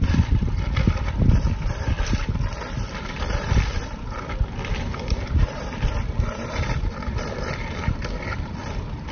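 Low, uneven rumble of riding a bicycle along a park path: tyres rolling on the pavement and air rushing past the microphone.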